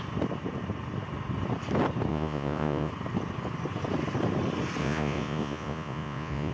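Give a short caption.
Motorcycle riding along a road, heard from on the bike: engine running with a steady rush of wind noise.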